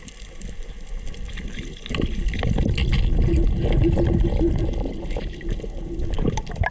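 Water moving and gurgling around a freediver and his camera underwater, with scattered clicks and knocks; it grows louder about one and a half seconds in.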